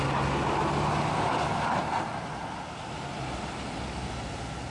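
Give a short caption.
FDNY ladder truck's diesel engine pulling away.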